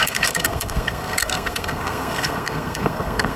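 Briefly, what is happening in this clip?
Small metal scooter parts clicking and scraping by hand as a HIC shim and headset pieces are slid onto the fork's steerer tube: many light clicks.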